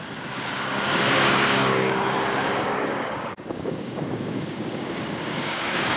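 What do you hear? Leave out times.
Cars driving past close by one after another, each swelling to a rush of engine and tyre noise and fading away.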